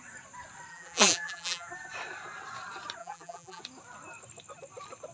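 Gamefowl chickens clucking softly, with one short, loud call falling in pitch about half a second in.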